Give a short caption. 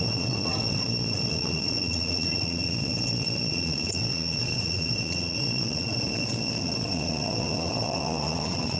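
Steady insect chorus: a continuous high-pitched buzz holding one pitch, over a low background rumble.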